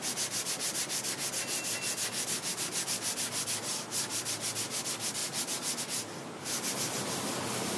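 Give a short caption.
A sanding block is being rubbed by hand over a cured fiberglass headliner mold in quick, even back-and-forth strokes, in runs with short pauses. This is block-sanding over a guide coat to knock down the resin nibs where the fiberglass seeped through.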